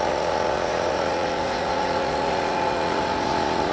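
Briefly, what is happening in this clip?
Air compressor running steadily.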